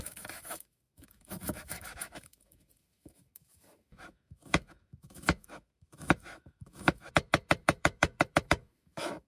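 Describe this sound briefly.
Kitchen knife chopping a garlic clove on a wooden cutting board.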